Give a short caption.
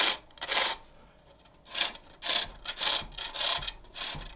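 Turning tool cutting a Jacaranda plate spinning on a spring-pole lathe: a rapid rhythm of scraping cutting strokes as the treadle drives the work back and forth.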